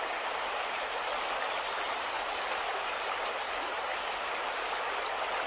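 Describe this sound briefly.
Steady rush of flowing river water.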